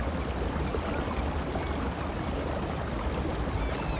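Steady wash of flowing water around mangrove trees standing in floodwater, with a few faint high chirps near the end.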